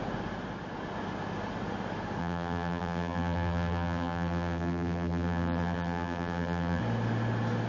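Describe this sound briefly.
CrossCountry Voyager diesel multiple unit standing at a platform with its underfloor diesel engines idling in a steady hum.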